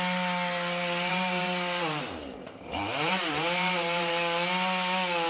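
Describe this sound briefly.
Chainsaw run at full throttle, cutting through the thick trunk of a dầu (yang) tree.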